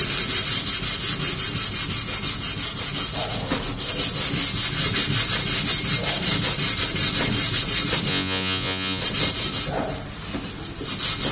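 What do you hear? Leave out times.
Hand scrubbing the blackened bottom of a metal pot, coated in a white cleaning paste, with fast, even back-and-forth strokes.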